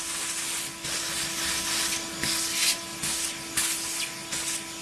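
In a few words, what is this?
shop vacuum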